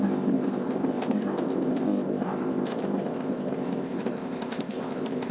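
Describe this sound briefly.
Steady rushing noise of riding a city bike along a paved path: tyres rolling and wind across the microphone.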